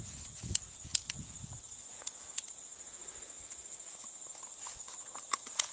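Golden retriever gnawing a wooden stick: soft crunching of teeth on wood with scattered sharp clicks and cracks, the loudest about half a second in and twice near the end.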